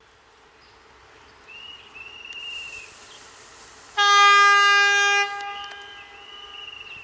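Electric locomotive horn: one long steady blast, starting suddenly about halfway through and held for over a second before trailing away. Faint, short, high arching calls are heard before and after it.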